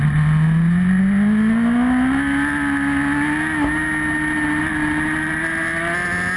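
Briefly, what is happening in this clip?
Racing superbike engine heard from on board at full race pace. The revs climb in steps as it shifts up through the gears.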